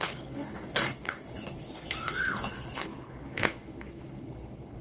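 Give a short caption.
Sharp clicks and taps of colouring supplies being handled, such as colour pens and their caps, scattered irregularly.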